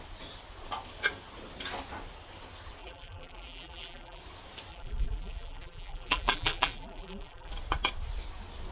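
Cookware and utensils clinking: scattered light clinks, then two quick runs of clinks about two-thirds of the way through, over a low rumble that starts about halfway.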